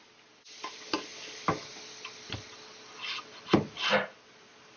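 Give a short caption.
Scattered light knocks and rubbing as a wooden drawer front is set against its drawer and pressed flat by hand onto dabs of hot glue.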